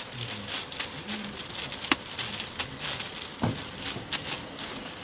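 Sticky hotteok dough squelching and pulling while being worked by hand in clear plastic gloves, the gloves crinkling, with irregular sharp clicks and crackles.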